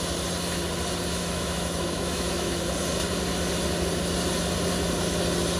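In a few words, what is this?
bulldozer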